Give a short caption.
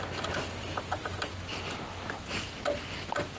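Scattered small clicks and taps of a wire being fitted into the VFD's plastic screw-terminal block by hand.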